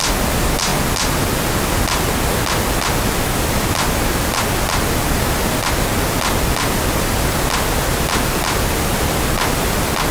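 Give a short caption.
Steady pink-noise hiss used as a mixing reference, with a sharp clap sample repeating over it in a loop. The clap's harsh upper frequencies are being cut with a parametric equaliser.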